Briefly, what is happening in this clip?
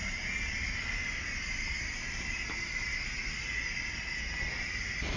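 Self-serve car wash pressure wand spraying a steady jet of soapy water onto a car's body and glass.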